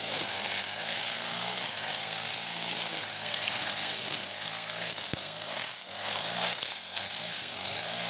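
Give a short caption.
The 40cc four-stroke engine of an iPower EH40 backpack brush cutter runs at high revs while its nylon trimmer line cuts through grass and weeds. The revs waver as the cutter swings.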